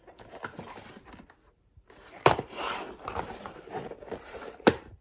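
Cardboard toothpaste multipack box handled and turned over on a wooden floor: rustling and scraping, with two sharp knocks, one about halfway through and one near the end.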